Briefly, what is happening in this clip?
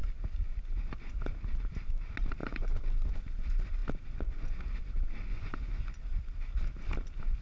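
Mountain bike riding fast down a rough dirt and gravel trail, heard from a chest-mounted camera: a steady low wind rumble on the microphone under tyre noise, with frequent sharp clicks and rattles from the bike over the bumps.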